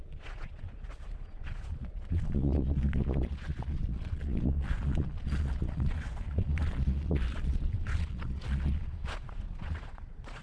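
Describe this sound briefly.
Footsteps crunching and crackling through dry harvested crop stubble and straw, a steady run of short crisp steps over a constant low rumble.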